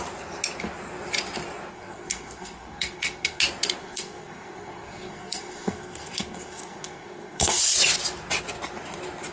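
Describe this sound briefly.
A cardboard blister card and a small die-cast toy car being handled.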